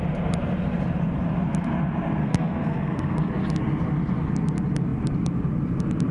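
Loud, steady engine noise from a jet aircraft flying past.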